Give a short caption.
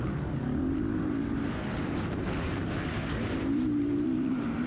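Motocross bike engines racing, revving up and falling back again and again without a break.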